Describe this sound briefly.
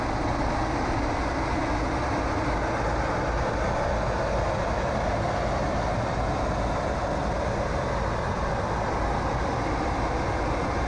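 Steady, even background noise with no distinct events, heaviest in the low range.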